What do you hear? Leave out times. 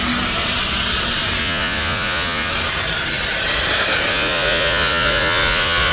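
A high-pressure wash nozzle sprays a fine mist of cleaning chemical onto the underside of a truck's chassis, hissing.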